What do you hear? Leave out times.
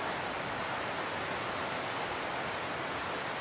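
Steady hiss of heavy rain in a thunderstorm.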